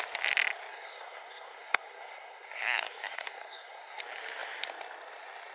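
Outdoor ambience: a steady hiss with scattered light clicks, and two short rustles about half a second and three seconds in.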